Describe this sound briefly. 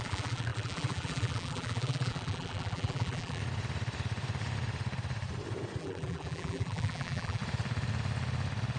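Quad bike engine idling steadily, with no revving.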